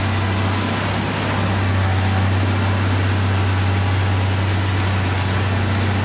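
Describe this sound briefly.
Komatsu PC1250 demolition excavator's big diesel engine running steadily with a deep hum that dips briefly a few times as the boom and demolition attachment work, over a constant rushing noise.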